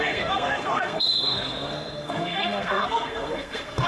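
Spectators' voices chattering, cut through just over a second in by one loud, steady blast of a referee's whistle lasting about a second.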